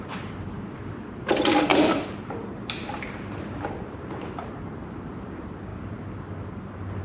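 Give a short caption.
Workshop handling sounds from measuring and marking a board on a miter saw stand, with no saw running.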